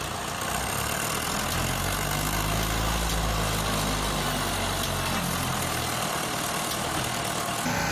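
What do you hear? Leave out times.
Engine of a self-loading mobile concrete mixer running and revving, its pitch rising and falling as the machine drives and works its loading bucket.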